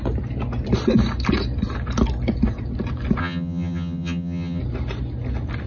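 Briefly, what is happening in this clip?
A person chewing a bite of oven-roasted, charred cauliflower.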